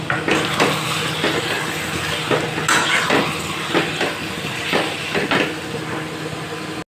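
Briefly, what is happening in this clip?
A wooden spatula stirring chicken and potato pieces in a metal kadai, with irregular knocks and scrapes against the pan over the steady sizzle of the food frying.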